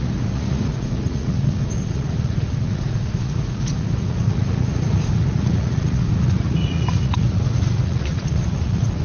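Steady outdoor background noise, a low rumble under a hiss, with a few faint clicks and a brief high chirp about six and a half seconds in.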